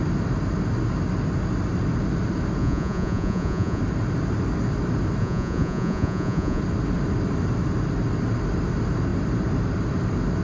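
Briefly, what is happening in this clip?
Steady cabin noise inside an Airbus A220 in flight: its Pratt & Whitney PW1500G geared turbofan engines droning, with the rush of air over the fuselage, heaviest in the low end and unchanging throughout.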